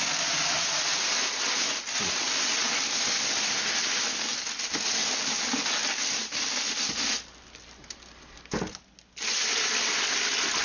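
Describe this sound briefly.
Stretches of steady rushing water, a tap running into a kitchen sink and liquid being poured into a plastic-lined bucket, broken by short pauses.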